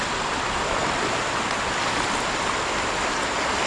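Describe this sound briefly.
Whitewater rushing through a river rapid.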